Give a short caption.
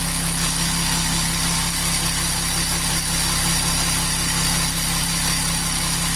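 Parkside 12 V cordless reciprocating saw, mounted under a homemade table as a precision saw, running steadily while its upright blade cuts a thin workpiece pushed against it by hand.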